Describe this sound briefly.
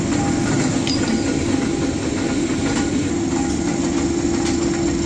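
Belt-driven flywheel power press running in a forging shop: a steady mechanical drone.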